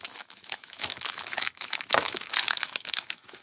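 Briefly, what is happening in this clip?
Close-up crunching and chewing of a Peanut Butter M&M's egg, its hard candy shell cracking between the teeth, in two long spells with a quiet stretch between them.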